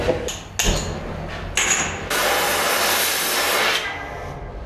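Gas torch flame rushing and hissing while it heats a piece of steel angle held in a vise: two short bursts, then a steady hiss for about two seconds that dies away.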